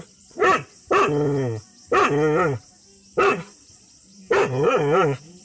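Dog barking in a run of about six calls, short sharp barks alternating with longer barks that waver in pitch.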